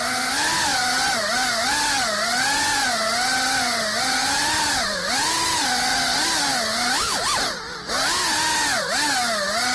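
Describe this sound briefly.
FPV quadcopter's brushless motors and propellers whining, heard from the onboard camera, the pitch rising and falling constantly with the throttle. The sound drops out briefly a few times as the throttle is chopped.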